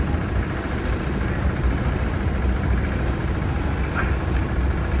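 Steady low outdoor rumble with no clear single source, and a brief faint high chirp about four seconds in.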